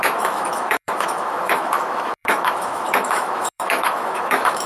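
Table-tennis ball clicking sharply on the table and bat in an irregular rally, about one or two clicks a second, over a steady background hiss that cuts out briefly a few times.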